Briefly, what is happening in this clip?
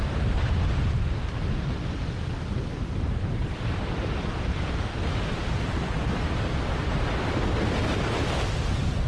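Ocean surf washing onto the beach, with wind buffeting the microphone as a low rumble.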